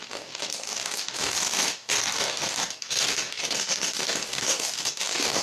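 Plastic packaging crinkling as it is handled, in a dense continuous rustle with two brief pauses about two and three seconds in.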